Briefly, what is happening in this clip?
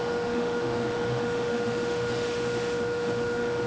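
Cordless drill working into a wooden speaker baffle in short bursts.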